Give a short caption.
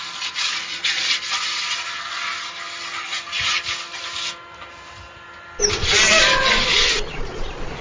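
Hands rubbing and scraping damp earth over the rim and lid of a clay pot: a run of gritty scrapes with short pauses.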